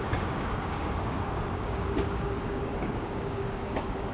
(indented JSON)
{
  "title": "Xindian District, New Taipei City - Small woods",
  "date": "2011-12-20 15:00:00",
  "description": "Small woods, Visitor, Traffic noise, Construction noise\nZoom H4n +Rode NT4",
  "latitude": "24.96",
  "longitude": "121.53",
  "altitude": "32",
  "timezone": "Asia/Taipei"
}